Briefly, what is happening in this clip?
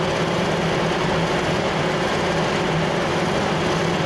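Claas Jaguar 970 self-propelled forage harvester running close by, a loud, steady, dense drone of engine and chopping machinery, with a tractor pulling alongside.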